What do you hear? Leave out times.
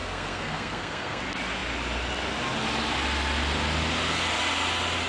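Diesel city bus engines running with a low, steady hum as buses drive past on a busy street, over steady traffic noise.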